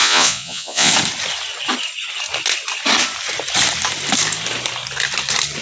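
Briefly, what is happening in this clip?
Repeated sharp cracks and knocks of a long-pole harvesting sickle (egrek) hacking and tugging at the fibrous bases of oil palm fronds, with crackling and rustling of the fronds between strokes.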